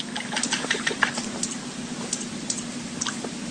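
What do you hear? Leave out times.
Kitten's paws and claws tapping on a tablet's glass screen: a flurry of light, irregular clicks.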